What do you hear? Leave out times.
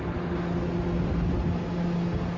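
New York City Subway train running alongside the platform with a steady electric hum and wheel noise.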